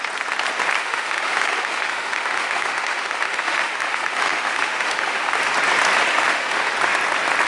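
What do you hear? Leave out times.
Audience applauding.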